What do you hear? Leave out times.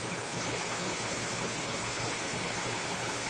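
Steady hiss of aquarium water flow and pump, with a faint low hum and no distinct events.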